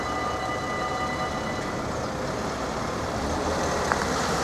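Road traffic at an open level crossing: a van drives over the crossing with tyre noise on the wet road. Several steady high tones fade out during the first two seconds, and there is a single sharp click about four seconds in.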